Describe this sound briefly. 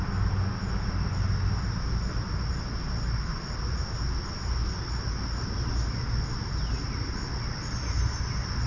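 Insects chirring steadily in one high, even pitch, over a low rumble.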